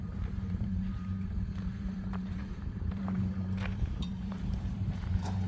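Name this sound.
footsteps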